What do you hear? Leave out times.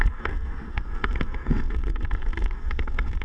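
Mountain bike rattling and clattering over a rough, dry dirt trail at speed, a dense crackle of small knocks, with wind buffeting the onboard camera's microphone as a constant low rumble.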